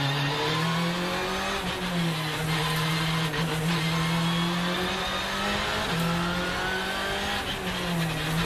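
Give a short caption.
In-cabin sound of a Skoda Fabia R5 rally car's turbocharged 1.6-litre four-cylinder engine driven hard, its pitch climbing and dropping again and again as it accelerates through the gears and lifts for corners.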